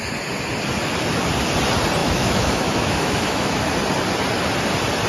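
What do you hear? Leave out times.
Ocean surf.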